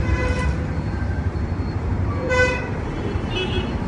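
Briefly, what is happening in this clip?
Several short vehicle horn toots from passing road traffic, over a steady low traffic rumble.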